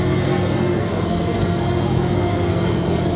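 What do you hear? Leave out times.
The GIUFFRE boom truck crane's engine running steadily to power the crane's hydraulics as it moves a load on the hook.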